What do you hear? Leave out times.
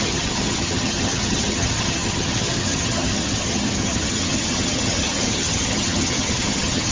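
Chopped peppers and garlic sizzling steadily in oil in a skillet, with a few sharp clinks of a metal spoon against the pan as they are stirred.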